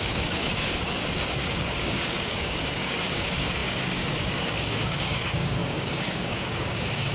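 Electric angle grinder running steadily with a polishing pad pressed against the edge of a granite countertop: a steady motor whine over an even grinding hiss as the stone edge is smoothed and polished.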